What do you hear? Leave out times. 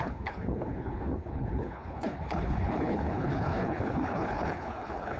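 Two-axle tram, the former Graz city tram No. 320, running past close by.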